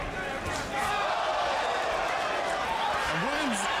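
Steady arena crowd noise at a boxing match, with a couple of short sharp smacks about a second in and a man's voice starting near the end.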